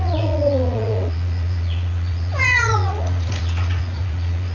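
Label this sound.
animal call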